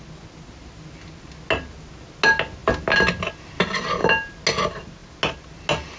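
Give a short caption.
Metal spoon clinking against a porcelain bowl while stirring a thick foamy mixture.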